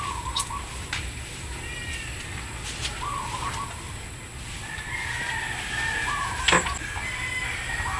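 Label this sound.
chicken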